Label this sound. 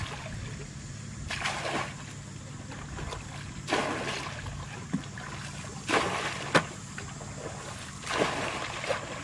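water splash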